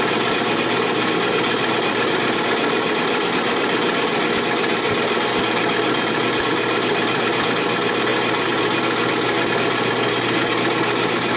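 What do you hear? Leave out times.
Steady mechanical clatter of a film projector running, heard on the soundtrack of a transferred silent home movie.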